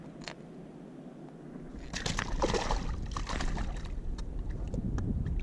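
Water splashing and sloshing at the surface beside a small inflatable boat, loudest for about two seconds from two seconds in, with a few sharp clicks near the start.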